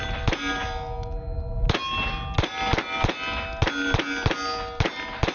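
Smith & Wesson M&P FPC 9mm carbine fired about a dozen times at an uneven pace. Each shot is followed by the ringing clang of a steel target being hit. There is a pause of over a second near the start, then quicker shots.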